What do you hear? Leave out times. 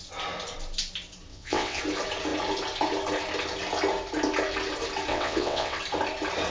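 Water running steadily, with a steady hum underneath.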